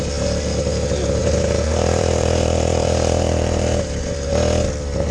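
Small 50cc engine of a Chinese kids' quad bike running at a fairly steady throttle on a rough trail, easing off briefly about four seconds in and again a second later.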